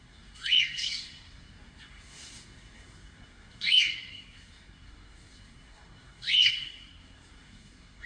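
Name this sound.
parrot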